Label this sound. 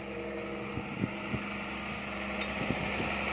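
tractor engine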